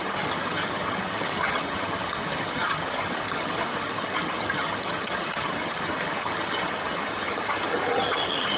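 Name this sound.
ambience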